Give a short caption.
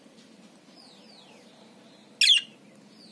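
Parakeet chirping.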